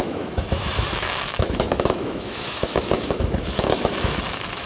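Aerial fireworks going off in a continuous barrage: many sharp bangs and cracks in quick clusters over a steady crackle.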